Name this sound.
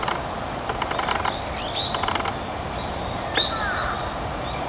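bird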